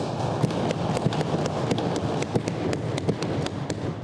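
Legislature members applauding by thumping on their wooden desks: a dense, irregular patter of many knocks that thins out near the end.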